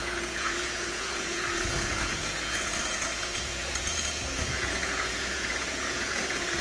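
Anex electric hand mixer running steadily, its beaters whisking cake batter in a glass bowl: an even motor whirr with a constant hum.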